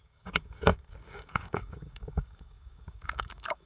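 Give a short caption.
Water sloshing and splashing around a camera held at and just under the surface, with irregular knocks and thumps against its housing.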